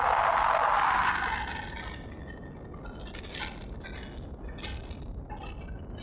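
Oncoming motorbikes passing close by: a rush of noise swells and fades over about two seconds near the start, followed by a low, steady ride noise.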